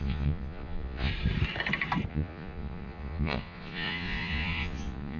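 Fishing reel being cranked in bursts of about a second while fighting a hooked fish, with a single sharp knock about halfway through.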